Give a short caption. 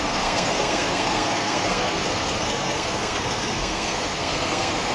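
Rain falling steadily, an even hiss that does not change.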